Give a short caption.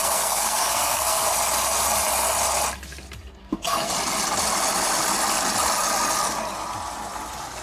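LG WD-12380FBN front-loading washing machine filling with water.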